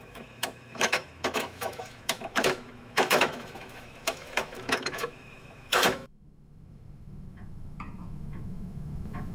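A run of sharp, unevenly spaced clacks, each with a short ring, stops about six seconds in. A fast, even ticking then fades in and grows louder.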